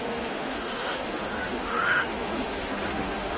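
Pied crows calling faintly: a handful of short, rising calls scattered over a few seconds, over a faint, fast high ticking.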